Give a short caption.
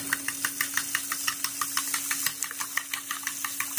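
Fork whisking raw eggs in a metal bowl.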